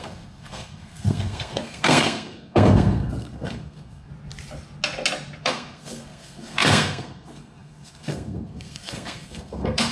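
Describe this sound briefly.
Irregular clunks and knocks of a folding chop saw stand's metal frame and support arms being unfolded and handled on a steel work table.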